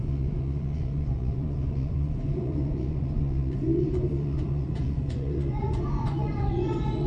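Aquarium room tone: a steady low hum and rumble with indistinct visitors' voices, and a higher-pitched voice joining about five and a half seconds in.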